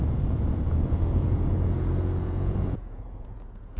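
Wind rushing over the microphone with the low drone of a Honda NC 750X motorcycle riding at road speed. About three seconds in it cuts abruptly to a much quieter low rumble.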